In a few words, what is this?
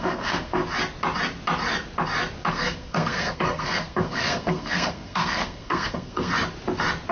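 carving knife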